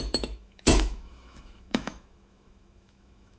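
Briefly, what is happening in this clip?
Hammer tapping a pin punch to drive the nozzle pin into an airsoft WE M4 GBB rifle's bolt carrier, seating it flush. A few quick light taps.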